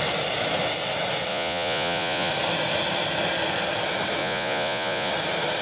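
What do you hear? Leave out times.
Tiernay TT10 gas turbine engine running on its test stand.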